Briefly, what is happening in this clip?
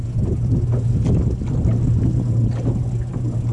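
A motorboat's engine running at a steady low drone under way, with irregular splashes and knocks of water against the hull.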